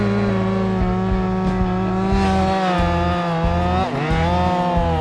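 Chainsaw running at full throttle while cutting into the base of a large tree trunk. Its pitch holds steady, then dips briefly and recovers about three and a half seconds in.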